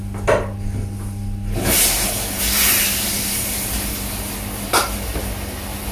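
Haier HWF85BW1 front-loading washing machine starting its cycle. A click comes first; about one and a half seconds in, a low hum stops and water starts to hiss in through the inlet valve, loud at first and then settling to a steady hiss. Another click comes about four and a half seconds in.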